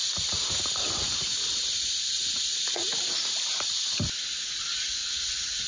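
Steady, faint high-pitched hiss of outdoor background noise, with a few faint short knocks about three and four seconds in.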